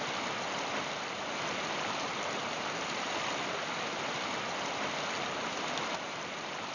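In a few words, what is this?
river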